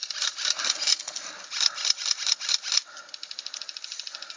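Airsoft guns firing, scattered single shots and short bursts for about three seconds, then one airsoft rifle firing a steady full-auto burst, a fast, even stream of shots.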